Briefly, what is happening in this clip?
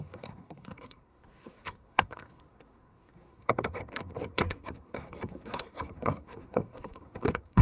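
Socket ratchet clicking rapidly in several bursts as the glovebox mounting screws are turned.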